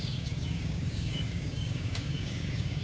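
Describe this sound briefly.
A large flock of small birds twittering and chirping continuously, many short calls overlapping, over a steady low rumble of street noise.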